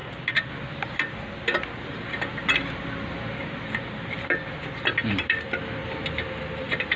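Irregular metallic clicks and clinks from a wrench working the nuts on the bolts that jack a worn truck wheel bearing off its spindle.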